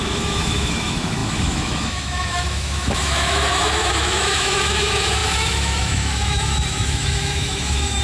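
An S550 hexacopter's six brushless motors and propellers whine as it descends, the pitch wavering up and down as the motors adjust.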